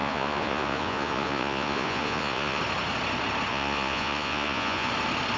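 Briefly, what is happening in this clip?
Street traffic noise, a steady hiss of passing vehicles.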